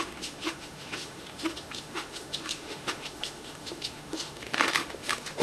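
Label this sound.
chewing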